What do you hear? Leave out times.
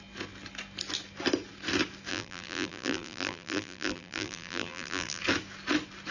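Hard, clear ice cubes being crunched between the teeth.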